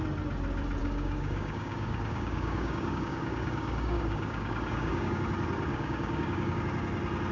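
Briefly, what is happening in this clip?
Unimog 416's six-cylinder Mercedes diesel engine running while the truck is driven off, heard from inside the cab. Its pitch rises and falls several times as it is worked through the gears.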